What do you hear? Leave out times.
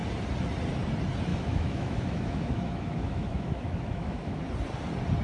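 Strong sea wind blowing across a phone's microphone, a steady low rumble, with ocean surf beneath it.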